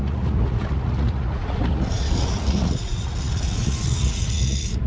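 A conventional fishing reel's drag buzzing with a high-pitched whine from about two seconds in as a hooked fish pulls line off, stopping about a second before the end. Wind rumble on the microphone runs underneath.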